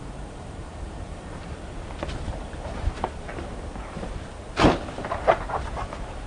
Soundscapes > Urban
Garbage Shelter Gate
Old recording, made probably with phone while taking out the garbage, in early 2015. Contains also throwing away paper and crushing plastic bottles sounds.
door, gate, squeak, squeaky